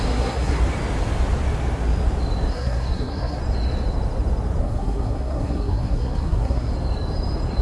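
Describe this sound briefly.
Steady rush of ocean surf.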